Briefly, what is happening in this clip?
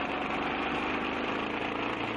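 Yamaha XT250 single-cylinder four-stroke engine running under way, mixed with a steady rush of noise.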